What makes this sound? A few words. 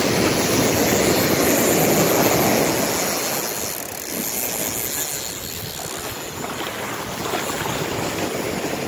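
ocean waves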